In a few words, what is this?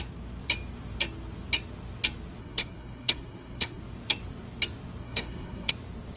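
clock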